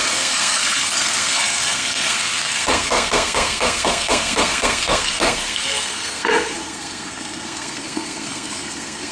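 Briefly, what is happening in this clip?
Chicken pieces and curry paste sizzling in a wok, stirred with a spatula.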